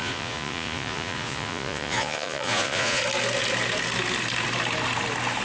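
Coffee machine running with a steady low hum; about two seconds in, hot coffee starts streaming from the spout and splashing into a paper cup.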